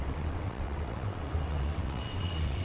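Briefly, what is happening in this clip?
Athens Line 1 electric train approaching and running beneath, over steady road-traffic rumble.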